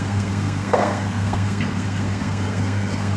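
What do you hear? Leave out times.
Pot of vegetables and water heating on the stove: a steady hiss over a low, even hum, with a few faint clicks.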